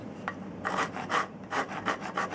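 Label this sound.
file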